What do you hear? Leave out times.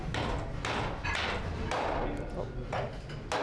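Heavy meat cleaver chopping into a beef rib section on a wooden butcher's block.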